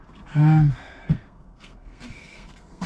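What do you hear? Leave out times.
Scattered light knocks and clicks of things being moved about in a cluttered wooden shed.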